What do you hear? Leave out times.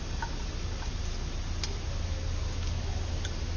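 A few faint, sparse clicks of a small screwdriver turning a grip screw into a revolver's grip panels, over a low steady hum.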